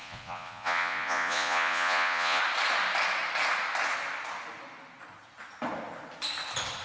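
Table tennis ball clicking off bats and the table as a rally ends, then spectators applauding for about five seconds, fading out, and a few single ball bounces near the end.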